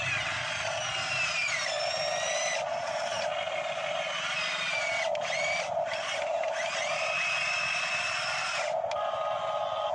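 Small electric motors of radio-controlled model excavators whining as the boom and bucket work, the pitch gliding up and down as the controls are moved over a steady hum that breaks off briefly a few times.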